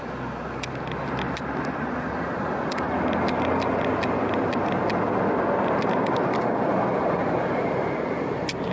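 A road vehicle going by: a steady rushing noise that swells over several seconds and is loudest about two-thirds of the way through, with scattered sharp clicks.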